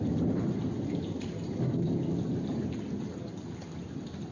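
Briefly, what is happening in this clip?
Thunder.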